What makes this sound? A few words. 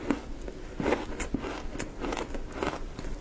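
ice chewing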